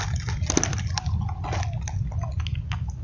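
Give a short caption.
Wet squelching and smacking in mud and water at an eel hole, in separate bursts.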